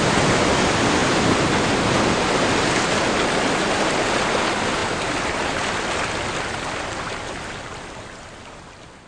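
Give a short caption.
Ocean surf.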